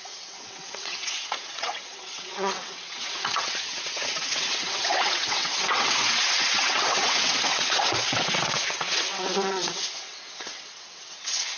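Rustling and scraping of branches, leaves and reeds against an inflatable boat as it is pushed past a fallen tree in the water, with many small clicks and cracks; loudest about five to eight seconds in.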